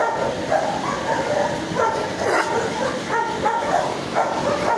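Dogs in neighbouring shelter kennels barking and yipping, several at once, the short barks overlapping in a continuous chorus.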